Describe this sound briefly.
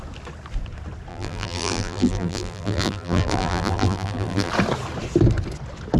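Small waves slapping the hull of a bass boat, with wind on the microphone, and scattered clicks and knocks as the angler handles gear on the front deck.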